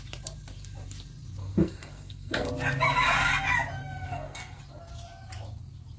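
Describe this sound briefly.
Chickens in the background.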